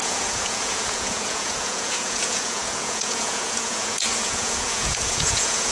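Honey bees buzzing steadily around comb being handled, with a few sharp clicks, the loudest about three and a half seconds in.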